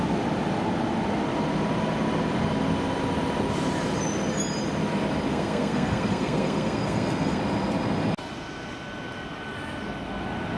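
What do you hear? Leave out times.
CP Series 2600 electric locomotive and its carriages rolling slowly into the platform, a steady rumble with faint high tones drifting in pitch.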